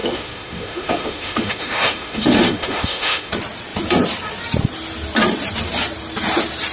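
Metal spatula scraping and pressing a pumpkin paratha on an oiled griddle, with several sharper scrapes and taps over a light sizzle of the frying oil.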